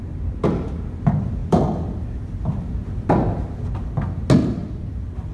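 Tennis balls being struck back and forth with racquets in a rally. There are four sharp hits about a second or so apart, with quieter ball bounces between them, echoing in a large hall.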